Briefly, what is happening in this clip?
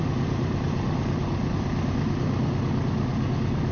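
Boeing B-29 Superfortress's four Wright R-3350 radial engines running at idle on the ground, a steady low drone that holds even throughout.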